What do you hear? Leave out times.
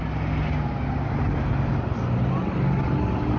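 Engines of several school buses racing around a speedway track, a steady drone that swells and fades as the buses pass. Crowd voices are mixed in.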